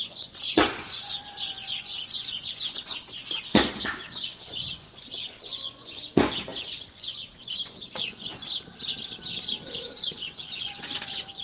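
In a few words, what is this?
running water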